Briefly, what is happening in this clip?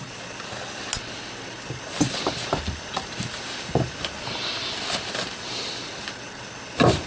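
Two kittens scuffling and pouncing on a carpet around a straw broom: scattered soft paw taps and rustles.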